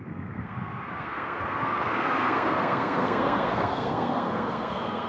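Massey Ferguson S8740 tractor running under load as it pulls a Massey Ferguson 2270XD large square baler through hay. The combined engine and baler noise swells to its loudest about halfway through, then eases off slightly.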